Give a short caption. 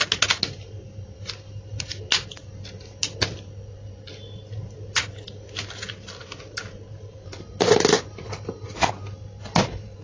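Plastic stationery being handled: irregular clicks and taps of plastic highlighter pens and a hard plastic pencil case, with a few longer scratchy rustles of the pens' clear plastic packaging.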